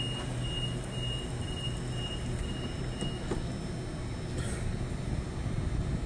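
Sydney Trains electric suburban train moving slowly past: a steady low hum and rumble from the train, with a thin high-pitched whine that comes and goes in the first half.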